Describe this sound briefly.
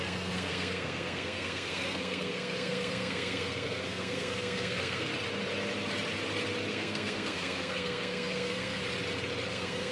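A motor running steadily: a continuous low hum with a few held tones that shift slightly in pitch now and then.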